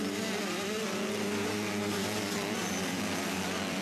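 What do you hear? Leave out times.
Motocross dirt bikes running on the track, their engines revving up and down as the riders work the throttle, the pitch rising and falling.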